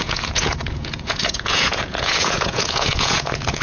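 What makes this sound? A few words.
foil wrapper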